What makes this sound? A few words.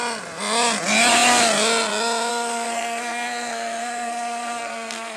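RC nitro engine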